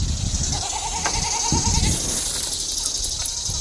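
Outdoor ambience: a steady high insect drone, with one faint, wavering animal call lasting about a second near the start.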